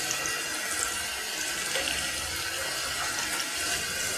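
Sliced onions sizzling in hot oil in an aluminium pressure cooker: a steady frying hiss with light crackles.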